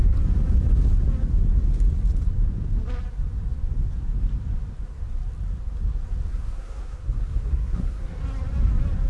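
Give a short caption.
Honeybees buzzing around an open hive as frames are lifted out, a dense steady drone with wavering tones from bees flying close by. Underneath there is a low rumble, and a few light knocks come from the frames being pried loose.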